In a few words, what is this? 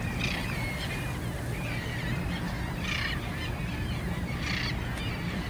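birds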